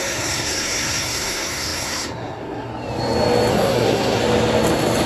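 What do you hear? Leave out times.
Upright vacuum cleaner running with its hose and narrow nozzle sucking up confetti, sequins and plastic bits from carpet: a steady motor whine with the rushing of air, and scattered sharp clicks and rattles as pieces are pulled up the hose.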